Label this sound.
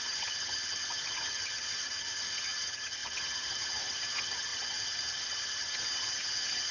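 hiss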